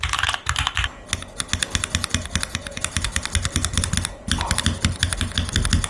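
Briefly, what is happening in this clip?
Mechanical keyboard typing on lubed ZealPC Tealios V2 67 g linear switches under PBT keycaps, a fast run of key clacks.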